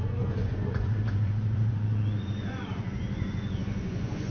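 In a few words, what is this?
vehicle engine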